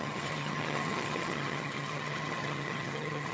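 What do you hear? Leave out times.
Shrimp sizzling and crackling in hot oil in a steel wok, with a metal spatula moving in the pan.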